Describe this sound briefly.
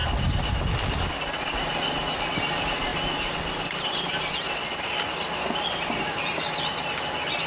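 Rainforest insects trilling and buzzing steadily.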